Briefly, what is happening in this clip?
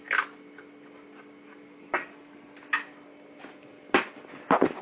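A kitten's claws and paws ticking and tapping on a hard tiled floor in scattered light clicks.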